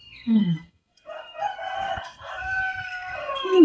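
A long drawn-out bird call in the background, starting about a second in, held steady and falling in pitch near the end.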